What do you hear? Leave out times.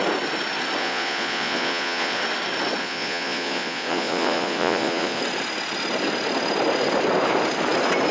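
Caterpillar D7 crawler bulldozer working under load pulling a plow: the diesel engine running steadily with the steel tracks clattering, and a steady high whine over it.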